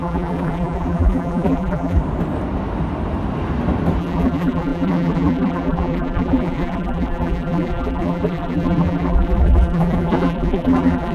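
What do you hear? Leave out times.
Keisei 3000 series electric train running along the line, heard from inside its front car: a steady rumble of wheels on the rails and the running gear that swells and eases slightly as it goes.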